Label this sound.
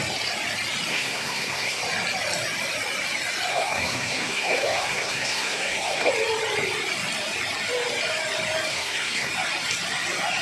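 fountain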